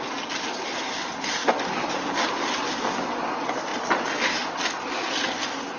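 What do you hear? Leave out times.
A wet microfiber cloth squeezed and kneaded by gloved hands in a bowl of soapy water: squelching and sloshing, with many short splashes and drips throughout.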